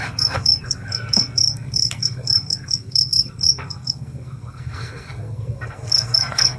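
Caged fighting crickets (jangkrik kalung, the two-spotted field cricket) chirping high and clear, about four or five chirps a second. One run lasts about four seconds, then comes a pause, then a shorter run near the end.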